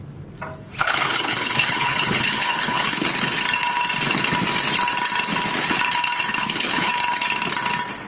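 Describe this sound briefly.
Rotary chimney tile breaker, its chains spun on steel chimney rods by an electric drill, clattering and smashing against a clay flue tile, breaking it up, with a steady whine.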